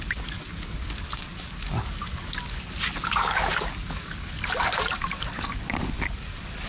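Water splashing and dribbling, with scattered small clicks, as a lú fish-trap net is lifted and emptied; two larger splashes come about two and a half and four and a half seconds in.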